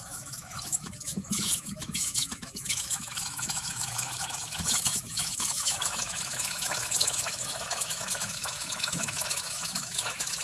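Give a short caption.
Tap water running into a metal pot of chicken feet in a steel sink, splashing as a hand swishes the feet around and the pot fills.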